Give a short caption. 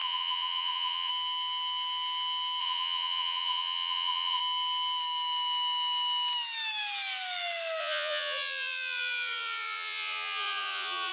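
Pulse motor, a magnet rotor driven by a bifilar stacked pancake coil, running at about 60,000 rpm with a steady high-pitched whine.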